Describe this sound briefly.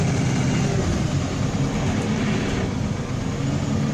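MAN diesel engine of an Alexander Dennis Enviro 300 bus, heard from inside the passenger saloon, with the rattle the engine is known for.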